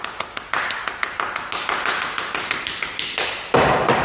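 A quick run of light, sharp taps or clicks, about four or five a second and uneven in strength.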